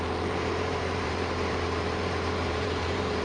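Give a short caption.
High-wing light aircraft's piston engine and propeller droning steadily, heard from inside the cabin with a rush of air noise.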